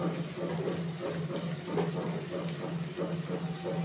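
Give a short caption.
Spatula stirring sliced onions, curry leaves and ginger-garlic paste in a hot oiled pan: repeated scraping strokes against the pan with a light sizzle, over a steady low hum.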